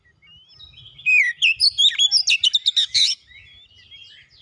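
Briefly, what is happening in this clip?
Caged Oriental magpie-robin (kacer) singing in full voice.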